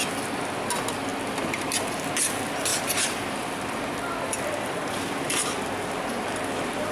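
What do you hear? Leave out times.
Shredded meat frying in bubbling fat in a large, wide steel pan, giving a steady sizzle. Metal tongs click against the pan several times as the meat is lifted out.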